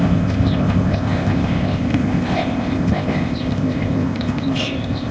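Hidromek backhoe loader's diesel engine running steadily as the backhoe arm lifts and swings a bucket of soil.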